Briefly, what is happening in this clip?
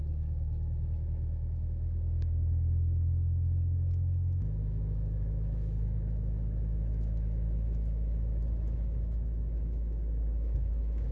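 Ford Ranger's 2.3-litre four-cylinder engine running through a Thrush glasspack exhaust, heard from inside the cab while driving.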